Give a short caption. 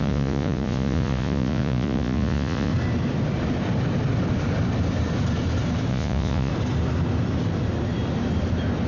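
Intermodal freight train of double-stack container well cars and trailer flatcars rolling past at steady speed: a continuous loud rumble and clatter of steel wheels on the rails.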